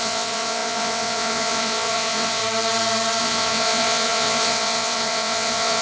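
DJI Phantom v1 quadcopter hovering close overhead, its four motors and propellers making a steady buzzing hum.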